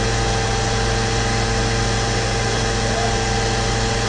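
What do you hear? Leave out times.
Steady low electrical hum with an even hiss, the background noise of the recording, with a few faint steady tones running through it.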